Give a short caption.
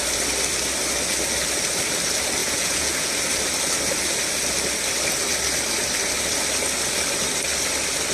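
Steady rush of a shallow forest stream's flowing water, with a low rumble underneath.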